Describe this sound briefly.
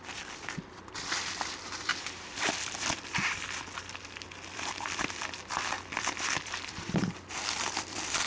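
Plastic bubble wrap crinkling and crackling as it is handled and unrolled, with scissors snipping through the packing tape and a few louder sharp snaps.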